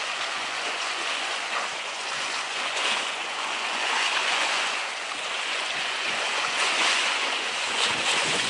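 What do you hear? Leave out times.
Waves washing on a rocky shore under strong, gusty wind that buffets the microphone.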